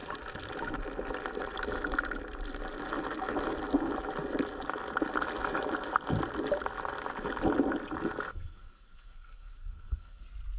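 River water heard from a submerged camera: a dense rushing and gurgling. About eight seconds in it cuts off suddenly to quieter water sounds above the surface, with small clicks and splashes.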